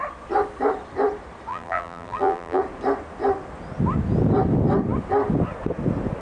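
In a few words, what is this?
dog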